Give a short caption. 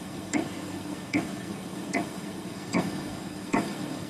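Amiga 1000's internal 3.5-inch floppy drive reading a disk track by track.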